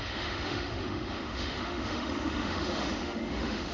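Boeing 737-800 on final approach with its landing gear down, its two CFM56-7B turbofan engines making a steady rushing noise that grows slowly louder as the aircraft comes overhead.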